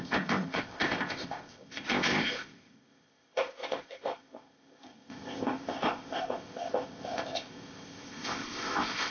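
Screwdriver tightening the mounting screws of a water heater's vent blower assembly: a run of quick clicks and small metal taps, broken by about a second of silence two and a half seconds in, then more scattered clicks.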